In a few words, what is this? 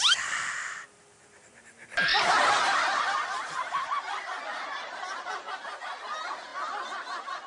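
laughter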